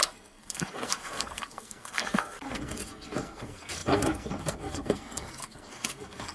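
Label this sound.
handling noise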